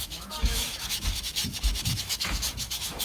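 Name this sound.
paintbrush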